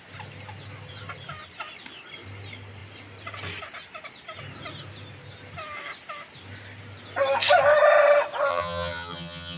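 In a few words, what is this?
rooster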